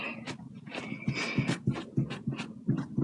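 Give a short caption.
Cotton round soaked in nail polish remover scrubbed over fingernails.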